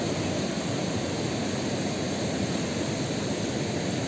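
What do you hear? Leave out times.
Steady rushing noise of water pouring over a dam's overflowing spillway.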